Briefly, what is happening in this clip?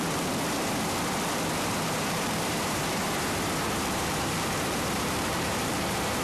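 Large Cummins diesel standby generator running steadily, with its engine and radiator fan together making a loud, continuous drone.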